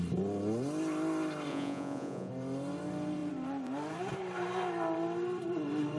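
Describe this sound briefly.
Rally cars driven flat out through a stage one after another, engines revving high and dropping back repeatedly as they change gear and lift for corners.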